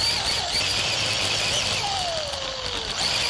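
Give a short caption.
Onboard sound of a race car at speed on an oval.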